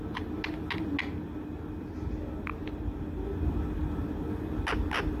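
Indian ringneck parakeet making about seven short, sharp squeaks scattered through, over a steady low hum.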